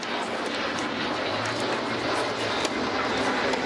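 Jet airliner passing low overhead: a steady, loud noise that covers the court. A couple of sharp knocks of a tennis ball being struck cut through it.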